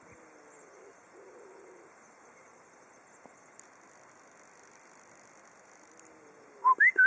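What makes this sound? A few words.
whistle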